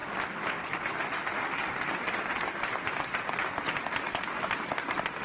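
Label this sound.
applause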